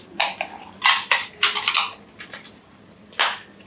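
Handling noise: a string of short plastic clicks and brief rustles from a small remote control and the packing materials in a cardboard box, with one sharper click about three and a half seconds in.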